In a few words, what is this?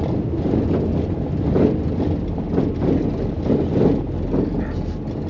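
van on cobblestones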